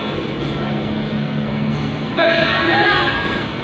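A loud voiced shout about two and a half seconds in, lasting about a second, over a steady murmur and hum of a large sports hall.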